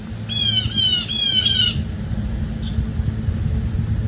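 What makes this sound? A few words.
bird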